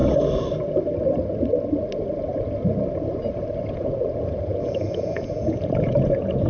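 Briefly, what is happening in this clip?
Scuba regulator breathing underwater.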